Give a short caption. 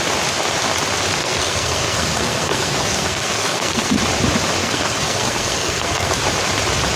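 Heavy tropical rain falling steadily, a dense even hiss.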